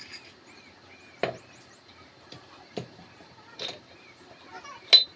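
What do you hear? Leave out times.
Steel gears and synchro rings of a Tata 407 GB-20 gearbox main shaft clinking against each other and the shaft as they are handled during assembly.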